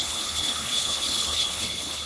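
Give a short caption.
Large sawmill band saw running and cutting through mahogany timber.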